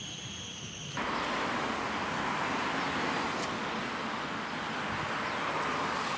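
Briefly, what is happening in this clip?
Steady outdoor background noise with no single clear source.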